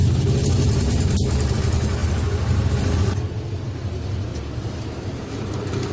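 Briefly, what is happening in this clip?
Street traffic.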